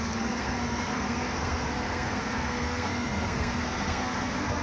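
Engine and road noise of a ZUPCO passenger bus under way, heard from inside the cabin: a steady, even drone with a faint low hum.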